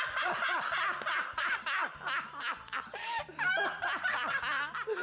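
A man and a woman laughing heartily together, in quick, overlapping peals.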